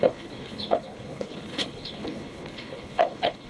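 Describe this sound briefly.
A spatula knocking against the side of a mixing bowl while stirring flour and milk into a dough.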